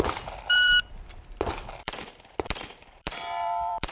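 Shot-timer start beep about half a second in, then a string of about six Glock pistol shots over roughly three seconds, with steel plates ringing after hits. One sharp bang comes just before the beep.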